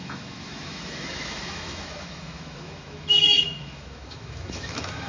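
Road traffic passing, with one short vehicle horn toot a little under three and a half seconds in, the loudest sound.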